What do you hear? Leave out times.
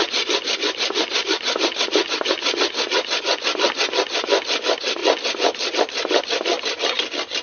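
Curved pruning saw cutting through a thick woody anting putri (water jasmine) trunk. It starts with a few slower strokes, pauses briefly.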